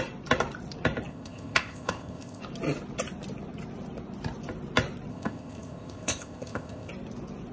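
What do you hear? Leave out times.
Close, wet mouth sounds of someone eating ripe mango slices fast.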